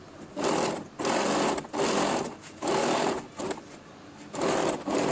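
Domestic sewing machine stitching fabric in about five short runs of roughly half a second each, stopping and starting with brief pauses between.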